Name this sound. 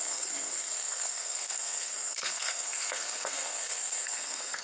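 chopping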